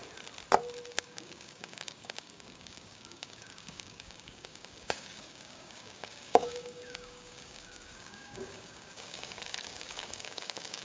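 Thin green chillies sizzling in a little oil in a steel wok while a wooden spatula stirs them. The spatula knocks against the pan a few times, two of the knocks leaving a short metallic ring, and the sizzle grows louder near the end.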